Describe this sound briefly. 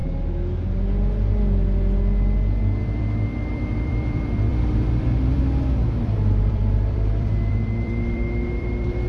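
Scania N230UD OmniDekka double-decker bus heard from the upper deck while driving: a deep engine rumble whose pitch rises and falls several times as the bus accelerates and eases off, with a thin high whine that comes and goes.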